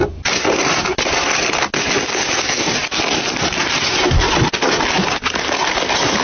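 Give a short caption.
Packaged goods being handled and restocked into a storage cabinet and plastic drawer organizers: wrappers and cardboard rustling and crinkling, broken by many small clicks, knocks and scrapes as items are tipped out and set in place.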